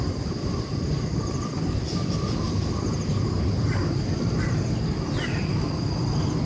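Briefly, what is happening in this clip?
Steady chorus of insects trilling high and without pause.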